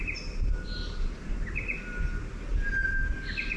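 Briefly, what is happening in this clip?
Birds calling.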